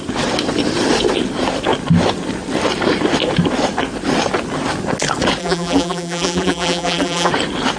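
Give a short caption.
Close-up chewing of raw red apple: wet crunching and small crackling clicks as the flesh is bitten and chewed.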